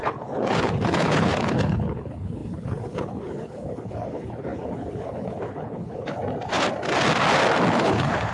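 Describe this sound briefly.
Wind rushing over the microphone of a moving motorcycle, with the ride's engine and road noise underneath.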